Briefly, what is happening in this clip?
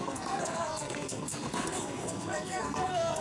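Tennis balls struck by rackets in a practice session.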